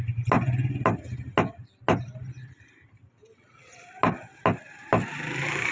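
Cleaver chopping beef on a wooden chopping block: seven sharp strikes, four about half a second apart, then three more after a short pause.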